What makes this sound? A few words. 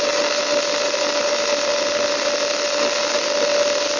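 welding arc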